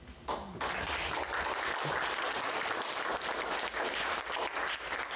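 Audience applauding, a dense patter of many hands clapping that starts about half a second in.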